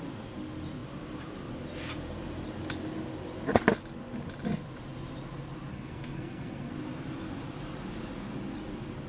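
Steady low background hum, broken just before four seconds in by a sharp clattering knock from the camera being handled, with a smaller knock just after.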